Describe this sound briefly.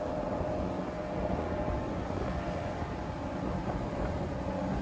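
Motorboat running at speed, with a steady engine drone, the rush of water and heavy wind on the microphone.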